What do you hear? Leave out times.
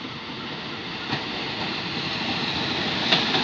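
Diesel-hauled passenger train passing close by, its rumble growing louder as the locomotive and coaches come alongside.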